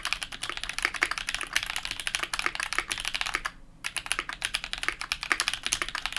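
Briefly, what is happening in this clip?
Fast, continuous typing on a KBD75v2 mechanical keyboard fitted with lubed NovelKeys Cream linear switches and GMK doubleshot ABS keycaps: a dense stream of keystroke clacks, broken by a few brief pauses.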